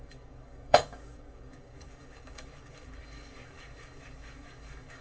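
Boar-bristle shaving brush swirling and tapping in a lather bowl, with one sharp clink about half a second in followed by many faint small ticks and swishes. Little lather is building: the brush has been underloaded with soap.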